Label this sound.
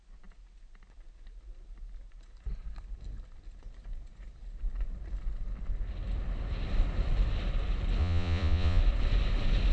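wind noise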